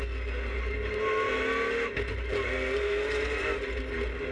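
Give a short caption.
Race car engine heard from inside its stripped, roll-caged cabin while being driven hard on track, under a heavy low rumble. The engine note climbs and falls.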